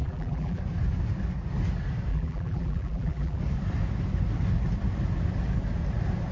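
Steady road and wind noise inside a car driving at highway speed: a heavy low rumble with tyre hiss from the wet road.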